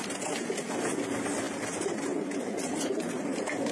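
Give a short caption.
Domestic pigeons cooing: a steady, overlapping run of low coos that never stops for long.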